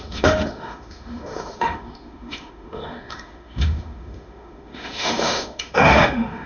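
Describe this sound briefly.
Sniffling and sneezing from people eating spicy egg curry and rice.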